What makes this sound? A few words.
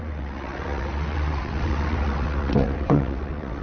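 car door latch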